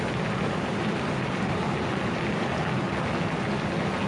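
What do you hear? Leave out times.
Udon broth boiling in a thin aluminium pot on a portable gas stove: a steady bubbling with faint scattered pops.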